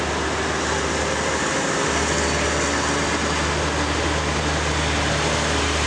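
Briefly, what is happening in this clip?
Diesel locomotive No. 4133 of the State Railway of Thailand heading a rapid passenger train, its engine a steady low drone under continuous rail and wheel noise.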